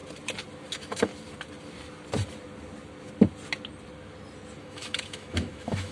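A kitten playing with a shoelace on a tile floor: irregular light taps and scuffs of paws and lace on the tiles, with a quick flurry of them near the end as it tumbles over.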